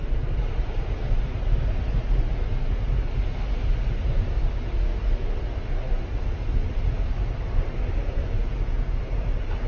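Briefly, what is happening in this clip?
Distant roar of a Falcon 9 rocket's nine first-stage engines during ascent, heard from the ground as a steady, low rumbling noise with no distinct events.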